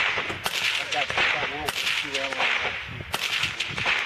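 Rifle shots fired at steel targets: three sharp cracks, a little over a second apart.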